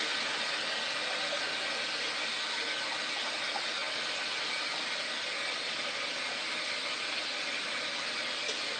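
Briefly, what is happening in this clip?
Kitchen tap running steadily into the sink, an even rushing of water.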